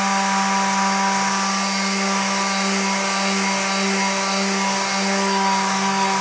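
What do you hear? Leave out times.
Worx WX822 cordless detail sander, a brushed-motor tool, running steadily at one constant pitch while sanding wood with an 800-grit pad.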